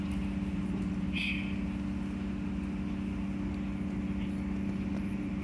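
SEPTA Broad Street Line subway car standing at a station platform, its onboard equipment giving a steady low hum with two even tones. A short higher-pitched blip comes about one and a half seconds in.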